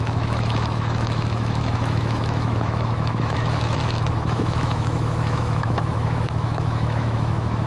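Inland cargo ship's diesel engine running with a steady low drone as the vessel passes close by, with a few sharp ticks over it.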